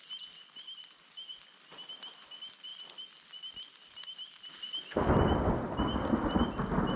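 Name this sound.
thunderstorm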